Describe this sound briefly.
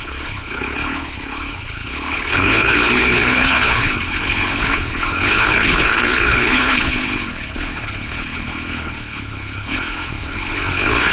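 Suzuki DR-Z400E dirt bike's single-cylinder four-stroke engine under way on a trail, repeatedly revving up and dropping back as the rider accelerates and shifts, with the odd sharp knock from the bike over bumps.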